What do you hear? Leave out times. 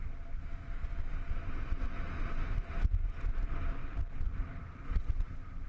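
Wind rushing over the mounted camera's microphone as a mountain bike rides fast down a dirt trail, a heavy low rumble with frequent small clicks and rattles from the bike going over the rough ground.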